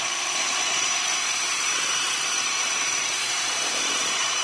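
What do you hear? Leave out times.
White electric hand mixer running steadily with a high whine, its beaters churning chocolate cake batter in a bowl.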